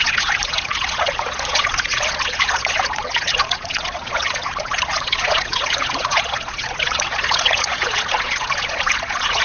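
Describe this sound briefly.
Aquarium water trickling and splashing steadily, over a low steady hum.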